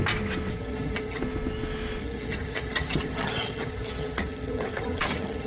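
Scattered light clicks and taps of thin stainless sheet metal being handled and pressed onto the top of a stainless steel stove tube, with a sharper click about five seconds in.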